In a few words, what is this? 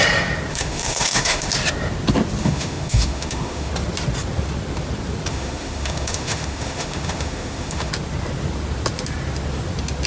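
small hardware handling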